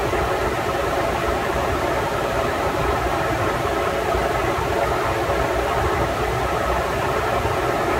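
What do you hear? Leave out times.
A steady, low-level mechanical hum, unchanging throughout.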